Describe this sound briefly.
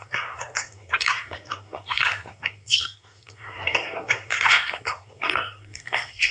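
Close-miked eating of quail curry and rice by hand: chewing and wet mouth sounds, broken by irregular sharp clicks and smacks as fingers tear and gather the food. A faint steady low hum runs underneath.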